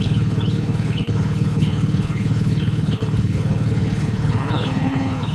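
A steady engine drone runs throughout, with short bird chirps over it. About four and a half seconds in, a cow moos once, for about a second.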